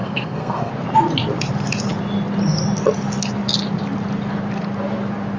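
Eating sounds: fingers mixing and squishing rice on steel plates, with faint chewing and scattered small clicks, over a steady low hum.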